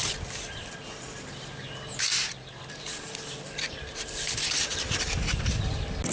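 Scissors snipping through a cardboard egg carton, with short sharp snips and a loud rasp about two seconds in, followed by the rustle of a crumpled glue tube being handled.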